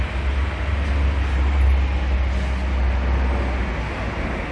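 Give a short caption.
Steady city traffic noise from the street below.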